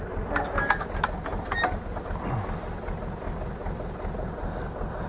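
Tractor engine running steadily with a low throb while it pulls a finger-wheel hay rake over cut grass. A few sharp metal clicks and rattles from the rake in the first two seconds.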